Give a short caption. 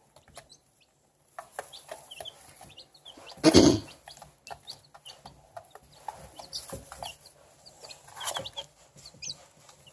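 Young chicks peeping softly and repeatedly while they peck cracked corn from a plastic dish, with light tapping of beaks on the dish. A few louder knocks stand out.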